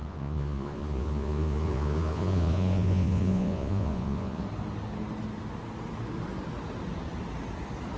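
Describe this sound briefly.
Street traffic passing by.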